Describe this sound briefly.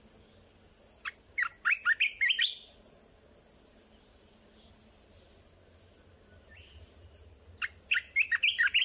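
Bulbul singing.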